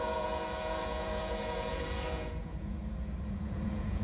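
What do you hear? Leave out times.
Norfolk Southern 8099, the Southern Railway heritage GE ES44AC, leading a freight past.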